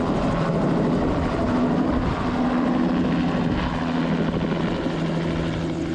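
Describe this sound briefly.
Bell 206 JetRanger turbine helicopter running at full power close by as it lifts off and flies away, its rotor and turbine noise steady and loud.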